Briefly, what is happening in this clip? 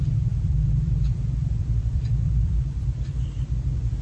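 Room tone: a steady low hum.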